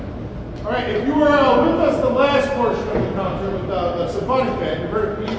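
A man speaking in a large, echoing hall, starting about half a second in after a steady hiss of room noise.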